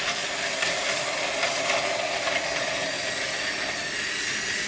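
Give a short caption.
Battery-powered Tomy Trackmaster toy locomotive running along plastic track pulling express coaches: a steady motor whir mixed with the noise of wheels on the track.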